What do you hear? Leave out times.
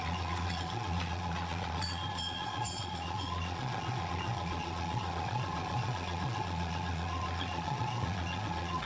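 A steady mechanical drone, like a motor running.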